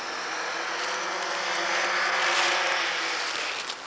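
Rally car's engine at high revs as the car approaches over snow and passes close by, the note held steady and growing louder to a peak about two and a half seconds in, then easing off.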